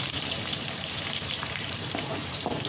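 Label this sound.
frying onions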